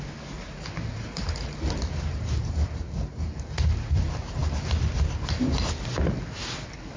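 Irregular small clicks, taps and knocks of hands turning and working a small metal heater control valve at a workbench, with the loudest knocks about three and a half seconds in and again about five and a half seconds in.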